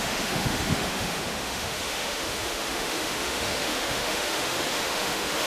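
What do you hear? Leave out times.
Steady rush of wind buffeting the microphone, mixed with the wash of the sea churned up by a moving ship, with a few brief low gusts thumping the microphone.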